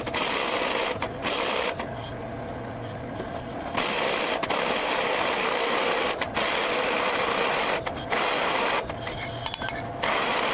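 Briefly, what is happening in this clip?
Millrite vertical milling machine drilling steel with a twist drill bit.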